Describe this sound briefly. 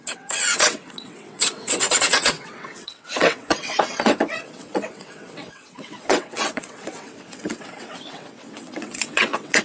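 Handheld electric circular saw cutting pine boards in three long passes.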